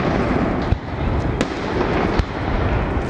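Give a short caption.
Aerial fireworks shells bursting overhead.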